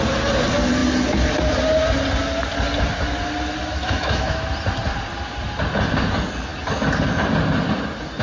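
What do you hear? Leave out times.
Nose Electric Railway 5100-series electric train pulling away, its motor whine rising in pitch as it accelerates, with wheels clacking over rail joints. The sound fades as the train recedes.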